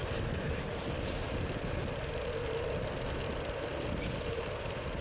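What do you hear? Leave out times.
Steady rumble of passing road traffic and wind on a GoPro's microphone while riding a bicycle along a busy road.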